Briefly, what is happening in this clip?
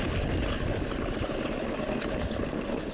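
Mountain bike riding down a rough dirt trail.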